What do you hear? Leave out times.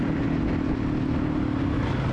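Honda CRF450RL's single-cylinder four-stroke engine, heard from on the bike while riding a dirt road. The revs rise and fall with the throttle.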